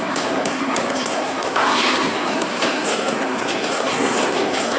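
Steel grooming scissors snipping through a poodle's curly coat: a run of quick, sharp clicks, a few a second.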